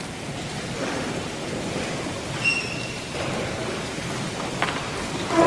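Steady noise from a congregation in a large church, with a brief high tone about two and a half seconds in and a short, louder pitched note near the end.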